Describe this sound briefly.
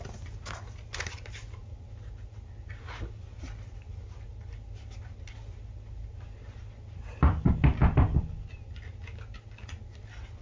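Paper and card contents of a CD album being handled: soft rustling and light clicks over a steady low hum.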